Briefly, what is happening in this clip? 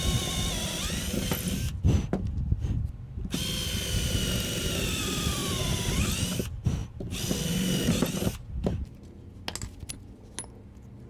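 Electric drill running in four long bursts as its bit bores into a rusty ball peen hammer head held in a vise, the whine sagging in pitch as the bit bites.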